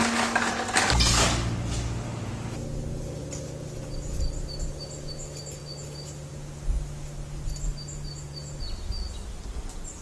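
A second or so of loud rustling, then a small bird chirping: runs of quick, high, repeated chirps in two spells over a faint steady low hum.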